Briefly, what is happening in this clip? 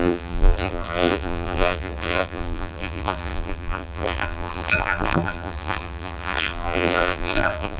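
Close-miked eating: chewing and biting of mouthfuls of rice soaked in braised pork sauce and pieces of braised pork belly, with wet mouth smacks and many irregular short clicks.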